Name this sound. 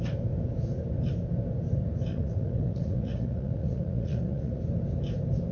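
paintbrush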